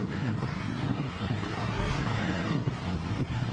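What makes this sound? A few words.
woodpecker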